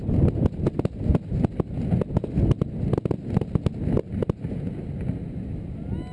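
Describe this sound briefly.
Fireworks finale barrage.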